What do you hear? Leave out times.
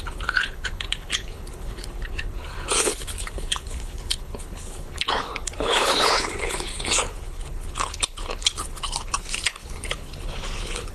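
Close-miked chewing, biting and wet lip-smacking of a person eating braised beef bone marrow and shank meat, with many short mouth clicks over a steady low hum.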